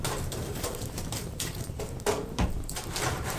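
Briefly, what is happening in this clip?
Pan of boiled potatoes and sausages in butter and onion frying over an open wood fire: sizzling with dense, irregular crackles and pops, a few louder pops standing out.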